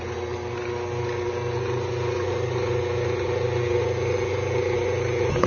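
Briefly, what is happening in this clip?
Stand mixer running steadily, its wire whisk beating eggs into warm choux pastry dough, growing slightly louder as it goes.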